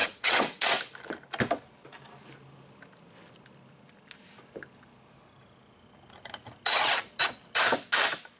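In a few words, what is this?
impact driver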